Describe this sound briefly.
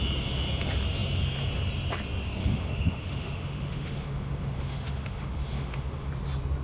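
Outdoor ambience.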